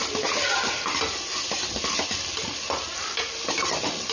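Chopped shallots, tomatoes, green chillies and curry leaves sizzling in hot oil in a pressure cooker pan, with a spatula stirring and scraping the pan in repeated strokes as the vegetables are sautéed.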